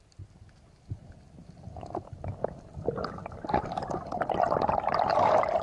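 Underwater bubbling and gurgling water around the camera, with scattered faint clicks at first, building from about one and a half seconds in into a dense crackling rush that cuts off abruptly near the end.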